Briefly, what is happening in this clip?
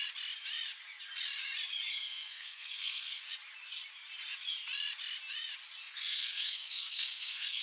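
A mixed flock of feeding birds, yellow-chevroned parakeets and tanagers, calling: high, shrill chirps and chattering calls in busy bouts with short lulls between.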